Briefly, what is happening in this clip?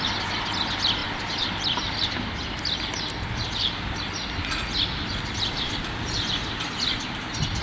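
Small birds chirping repeatedly over a steady hum of distant traffic.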